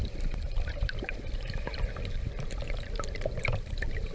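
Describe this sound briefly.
Underwater sound through an action camera's waterproof housing: a steady low rumble of moving water with many small clicks. There are three louder, brief bursts, spread through.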